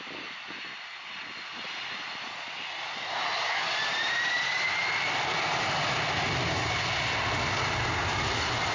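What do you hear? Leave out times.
Japan Airlines Boeing 767-300's twin jet engines on the landing rollout.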